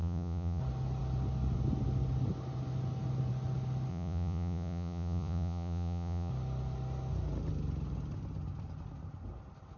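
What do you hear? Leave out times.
An engine running at a steady speed.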